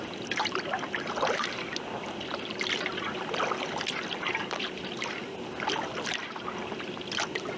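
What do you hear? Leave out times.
Water splashing and dripping around a sea kayak on open lake water: frequent small, irregular splashes and drips over a steady wash, with a faint steady hum underneath.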